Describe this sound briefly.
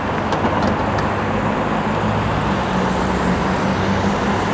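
Steady road traffic on a wide city road.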